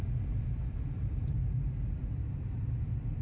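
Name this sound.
car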